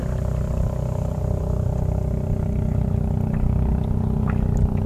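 A boat engine running steadily with an even low hum, with a few faint ticks of water.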